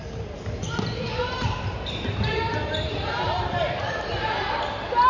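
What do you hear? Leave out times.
Basketball being dribbled and bouncing on a hardwood gym floor during a game, amid many overlapping voices of players and spectators calling out, echoing in the gym.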